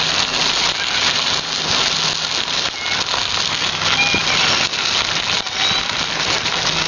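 Bicycle tyres rolling over a gravel path with wind on the microphone: a steady noisy rush with a fine crackle.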